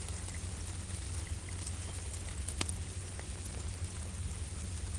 Saint-Laurent-du-Pont, France - Ants
A big anthill in the forest. Happy ants are working.
March 2017